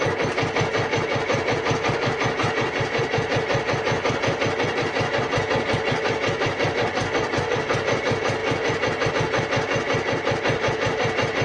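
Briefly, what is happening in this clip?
Small fishing boat's engine running steadily at low speed, with a fast, even chug.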